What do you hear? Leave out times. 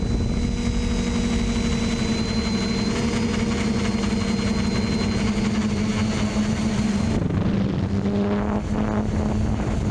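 Multirotor drone's electric motors and propellers heard from its onboard camera: a steady buzzing hum with a thin high whine, over wind rush.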